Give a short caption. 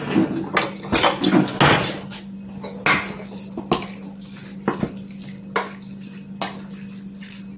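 A stainless steel mixing bowl holding raw chicken being handled and set down on a counter.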